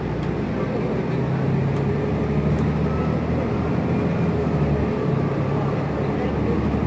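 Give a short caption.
Inside an articulated New Flyer Xcelsior XN60 natural-gas bus under way: engine and drivetrain running, with a whine that slowly rises and falls as the bus changes speed, over road noise.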